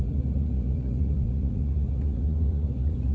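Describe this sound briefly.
Low, steady engine and road rumble of a bus, heard from inside the passenger cabin as it moves.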